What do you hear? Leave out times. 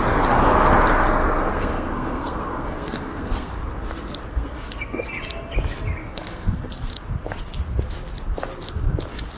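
Footsteps of a person walking on concrete paving blocks: irregular light steps and clicks over a low steady rumble.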